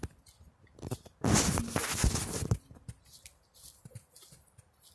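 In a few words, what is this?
footsteps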